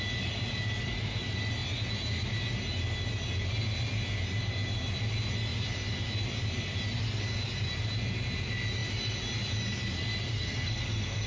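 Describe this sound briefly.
Steady machine drone with a low hum and a constant high whine, unchanging throughout.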